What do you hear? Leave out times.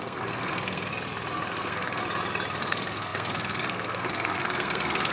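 A motor running steadily.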